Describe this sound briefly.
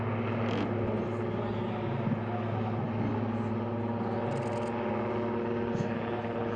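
Military utility helicopter flying low, its turbine and rotor running steadily with a constant hum.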